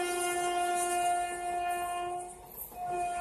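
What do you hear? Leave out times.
Train horn sounding two long blasts.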